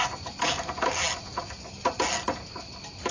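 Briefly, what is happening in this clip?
Irregular clicks and light metallic knocks of hand tools and metal parts being handled during reassembly of a small Briggs & Stratton engine, some strikes ringing briefly, in clusters with short pauses.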